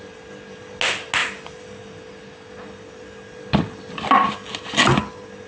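Hands working roti dough: two sharp slaps about half a second in, then a cluster of knocks near the end, one with a brief metallic ring as the hand goes into the steel bowl. A faint steady hum runs underneath.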